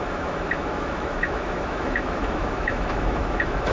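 Tesla turn-signal indicator ticking in the cabin, a light click about every three-quarters of a second, six in all, as the self-driving car signals a turn at the intersection. A low, steady cabin hum runs underneath.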